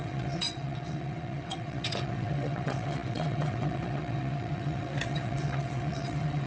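A steady mechanical hum, like a kitchen appliance motor running, with a few light clinks of a spoon against a stainless steel bowl as toasted sesame seeds are sprinkled into the salad and stirred in.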